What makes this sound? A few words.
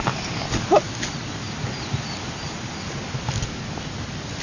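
hiss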